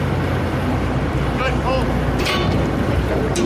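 Low, steady hum of a boat engine running. A sharp knock about two seconds in.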